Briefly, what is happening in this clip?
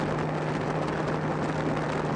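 Bass boat's outboard motor running at top speed, holding one steady pitch, with wind buffeting the bow-mounted microphone.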